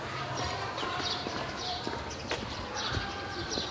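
Footsteps on a paved street, with repeated short high chirps of small birds and a sharp click about two and a half seconds in.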